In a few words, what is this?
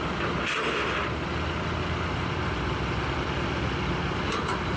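road traffic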